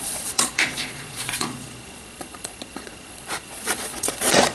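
Small cardboard box being handled and cut open with scissors: scattered light taps and clicks, then a louder sharp crunch of the blade in the cardboard about four and a half seconds in.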